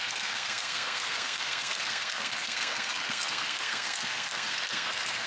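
Crowd applauding, many hands clapping at once in a dense, steady patter that starts abruptly and holds at an even level.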